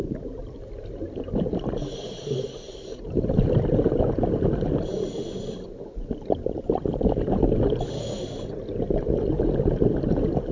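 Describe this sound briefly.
A diver breathing through a scuba regulator underwater.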